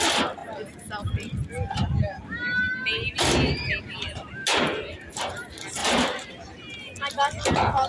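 Voices of spectators outdoors, calling out at a distance, broken by several short loud rushes of noise.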